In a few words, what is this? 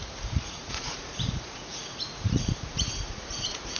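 birds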